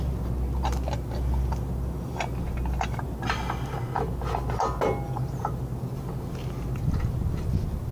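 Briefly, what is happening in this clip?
Scattered light metallic clicks and knocks of hands fitting the torque converter's driver pulley and its bolt onto the engine crankshaft.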